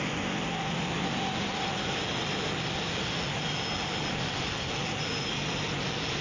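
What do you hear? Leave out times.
CO2 laser engraving machine running as it engraves leather: a steady mechanical whir.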